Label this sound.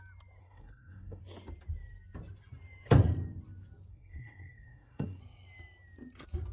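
rifle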